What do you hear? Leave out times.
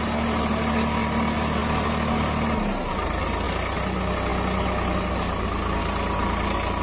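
Swaraj 744 FE tractor's three-cylinder diesel engine running under heavy load, hauling a loaded double-axle soil trolley hard enough to lift its front wheels.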